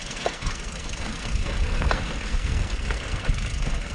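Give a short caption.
Low wind and jostling rumble on a camera worn by a running dog, with scattered clicks and scuffs of paws, gravel and a mountain bike's tyres on a dirt trail.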